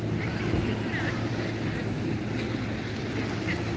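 Steady low drone of a distant motorboat engine across the water, with light wind on the microphone and faint far-off voices.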